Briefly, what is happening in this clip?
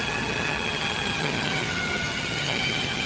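Small motor running with a steady whine whose pitch wavers slightly, over a low hum.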